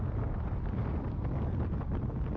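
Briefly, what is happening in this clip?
Car engines revving and accelerating hard, their pitch climbing and dropping, with wind noise on the microphone. The sound breaks off and changes abruptly a few times.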